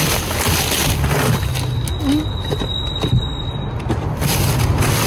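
Plastic bags and produce wrappers rustling and crinkling as gloved hands rummage through a bin of discarded groceries, in irregular bursts with a sharper one near the end.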